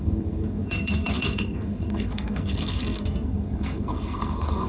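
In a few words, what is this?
water pouring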